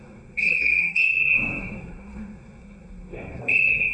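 Whistle blasts calling a scoring decision in a karate bout: two blasts about half a second in, one straight after the other, the second longer and fading, then a third short blast near the end as the judges' red flags go up.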